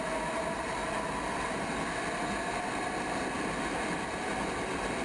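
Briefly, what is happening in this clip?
Kawasaki R160B subway train with Siemens propulsion departing and running past on the adjacent track.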